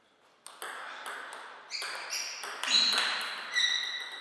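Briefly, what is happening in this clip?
Table tennis rallies: the celluloid-type plastic ball clicking quickly back and forth off the rubber paddles and the table, each click ringing briefly in a reverberant hall.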